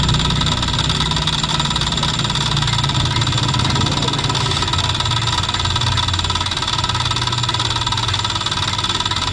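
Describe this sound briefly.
Domestic water meter with water flowing through it, giving a steady high-pitched whine made of several tones, over a faint low rumble.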